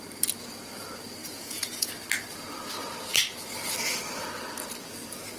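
Victorinox WorkChamp Swiss Army knife being handled: a couple of light metallic clicks, then one sharp snap about three seconds in as a folded tool springs shut into the handle, followed by faint rustling.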